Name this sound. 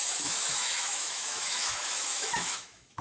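aerosol can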